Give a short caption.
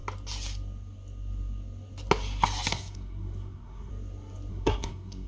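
A metal tablespoon scooping sour cream and dropping it onto a salad in a glass bowl: a few scattered soft scrapes and clicks.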